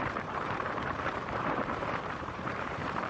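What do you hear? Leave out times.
Steady rush of wind buffeting the microphone of a motorcycle ridden at speed, mixed with road and riding noise.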